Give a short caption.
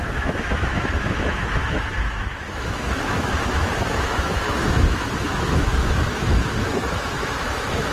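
A moving passenger train heard from inside a carriage: a steady rushing of wind and wheel noise over a low rumble.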